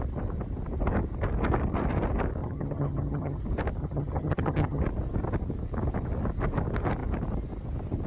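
Strong wind buffeting the microphone in loud, gusting rumbles, over the wash of ocean surf breaking on the beach.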